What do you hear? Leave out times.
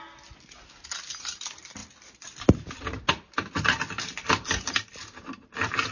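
Keys jangling and clinking, with small clicks, as a Simplex fire alarm pull station is handled to be unlocked and reset.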